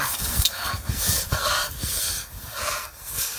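A boy panting and gasping hard after a struggle, with a short falling cry right at the start; the breaths come about two a second and grow quieter.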